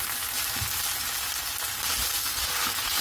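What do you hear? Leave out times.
Shredded-potato pancake sizzling in hot oil in a frying pan.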